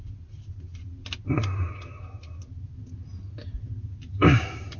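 Small clicks and scrapes of a screwdriver turning screws out of the body of an Okuma Inspira ISX 4000A spinning fishing reel, over a low steady hum, with a louder short rustle about four and a half seconds in.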